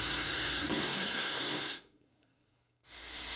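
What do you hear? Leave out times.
Milwaukee cordless drill with a 1/8-inch bit running steadily as it drills screw holes in the wall sleeve.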